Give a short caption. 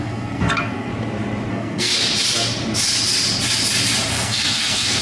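Fine-flame jeweller's soldering torch hissing in quick, uneven pulses as it heats a small clasp part held in tweezers.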